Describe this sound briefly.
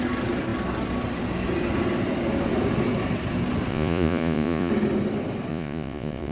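Passenger train passing close by: the cars rumbling over the rails, with a steady diesel engine hum from the train's generator car.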